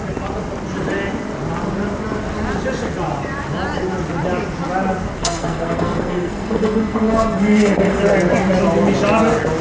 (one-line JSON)
{"title": "Carpiano (MI), Italy - Saturday morning on main street", "date": "2012-10-20 10:00:00", "description": "lazy autumn morning in the small village. People walking, Old men \"i vècc\" speaking dialect in front of the bar", "latitude": "45.34", "longitude": "9.27", "altitude": "91", "timezone": "Europe/Rome"}